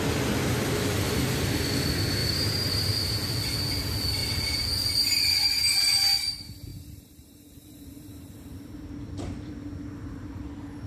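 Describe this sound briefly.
Passenger coaches of a train rolling slowly past along a platform.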